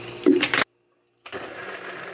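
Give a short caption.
Kitchen prep sounds: clicks and rustles of handling the blender jar and ingredients.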